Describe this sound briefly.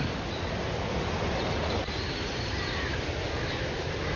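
Steady rush of a forest mountain stream, an even, unbroken hiss.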